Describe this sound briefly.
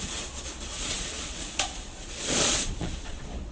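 Metal non-stick pans and pots knocking and clinking against each other as they are handled.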